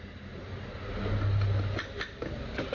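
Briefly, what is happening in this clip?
A run of short, sharp knocks and clatters, many of them in quick succession, in an auto repair shop.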